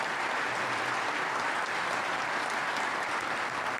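Audience applauding steadily. The applause thins near the end to a few distinct, louder claps.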